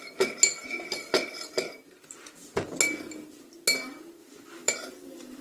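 Metal teaspoon stirring in a porcelain bowl, clinking against its sides with short ringing chinks: quick clinks for about two seconds, then a few single ones about a second apart.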